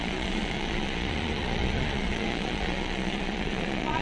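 A large engine running at a steady low hum, with a deeper drone swelling for about a second near the middle.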